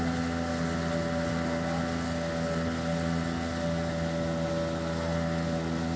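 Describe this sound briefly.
Motorboat engine running steadily at cruising speed, with the rush of the boat's wake and wind.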